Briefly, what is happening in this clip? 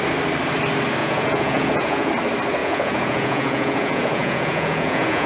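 Helicopter engine and rotor noise.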